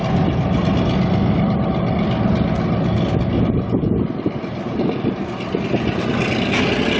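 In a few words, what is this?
diesel locomotive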